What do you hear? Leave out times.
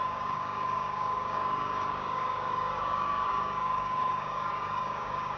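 Milling machine spindle running with a 1/8-inch two-flute end mill cutting into a metal part at full depth: a steady whine with the hiss of the cut.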